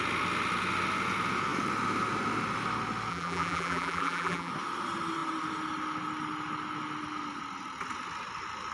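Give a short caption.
Diesel engines of two Massey Ferguson tractors running hard under load, the lead tractor chained ahead to pull a Millat MF-260 and its loaded trolley out of a pit, with the rear wheels spinning in loose dirt.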